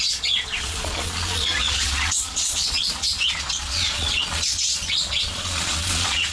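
Flock of budgerigars and other small cage birds chattering: many overlapping short, high chirps and squawks without a break.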